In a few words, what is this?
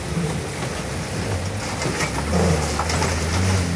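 truck engine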